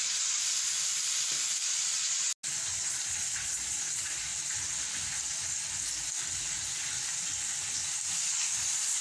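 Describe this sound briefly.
Chicken pieces frying in hot oil with curry powder in a pan: a steady, loud sizzle.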